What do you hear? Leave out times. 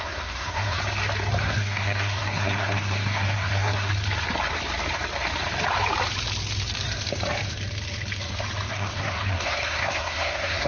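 Running water splashing steadily into a clay bowl as raw fish pieces are rinsed in it by hand.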